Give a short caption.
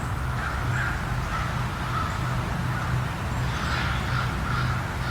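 Birds calling over and over in short calls, over a steady low hum.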